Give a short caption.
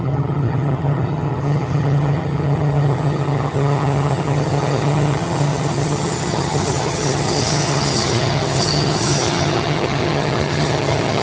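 São Paulo Metro train pulling into an underground station and braking to a stop.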